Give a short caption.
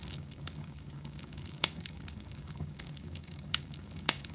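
Wood fire in a fireplace crackling faintly, with irregular sharp pops scattered throughout over a low steady hum.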